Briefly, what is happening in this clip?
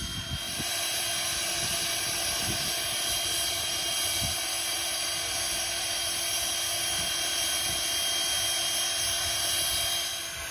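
Canadian Pacific 89, a 2-6-0 steam locomotive, standing at rest under steam: a steady hiss with a thin high whine.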